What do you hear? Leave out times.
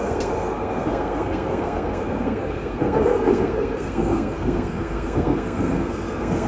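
London Underground Northern Line train (1995 Stock) running at speed through a deep-level tunnel, heard from inside the carriage.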